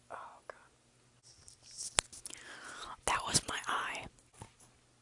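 A person whispering close to the microphone in a few short breathy phrases from about one and a half seconds in, with one sharp click partway through and a brief breath or rustle about half a second in.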